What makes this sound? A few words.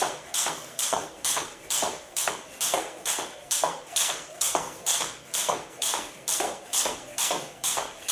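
jump rope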